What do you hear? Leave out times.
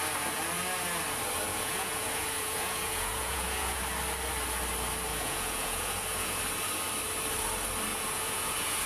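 Large vertical band saw running and cutting through thick timber. Its pitch rises and falls in slow arcs several times over a steady underlying tone.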